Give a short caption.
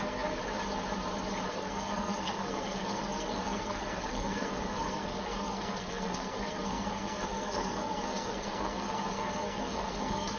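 Water running and bubbling steadily in a goldfish aquarium, with a faint steady hum beneath it.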